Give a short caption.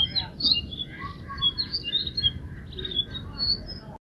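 Small birds chirping over a low steady background hiss.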